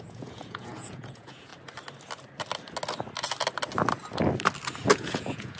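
Boots and gloved hands on the rungs of an aluminium ladder, climbing down: quiet rustling at first, then from about three seconds in a run of irregular knocks and clunks.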